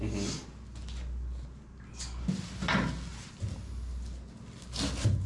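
A large flat panel being handled and set down over the hold, knocking and scraping against the framing: a clatter about two and a half seconds in and another near the end, over a steady low hum.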